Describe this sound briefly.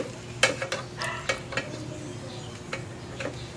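Screwdriver working the screws of a window-type air conditioner's sheet-metal housing.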